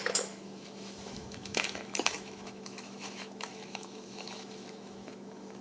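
Plastic smoked-salmon packaging being handled: a few crinkles and clicks, a cluster at the start and another about one and a half seconds in, then fainter ticks, over a steady low hum.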